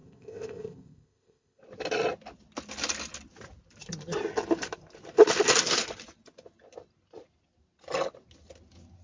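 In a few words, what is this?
drink cup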